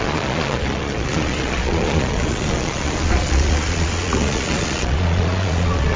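Steady rushing, hissing noise of a giant cauldron of carrots and chickpeas boiling hard over its fire. The high hiss drops away about five seconds in, leaving a lower hum.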